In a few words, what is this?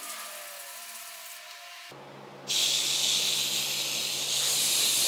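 hiss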